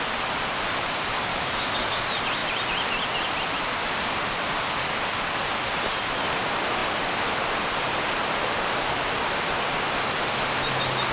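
Steady rush of a fast-flowing stream running high, with a small songbird twice singing a short phrase of quick high notes that falls in pitch.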